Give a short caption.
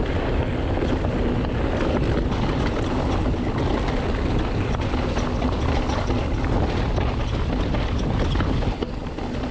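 Mountain bike riding down a gravel trail, heard from the camera on the rider: a steady rush of wind on the microphone over tyres rolling on dirt and stones, with scattered clicks and rattles from the bike over bumps.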